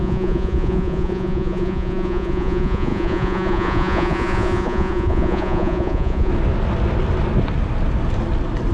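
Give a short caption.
Bicycle riding noise on a paved path: a steady low rumble with a constant hum, under car traffic on the avenue alongside.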